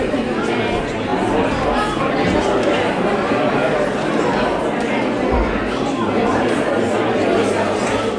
neoscenes: before the Aladdin performance
Brunswick, New Zealand, 2 December 2010, 18:41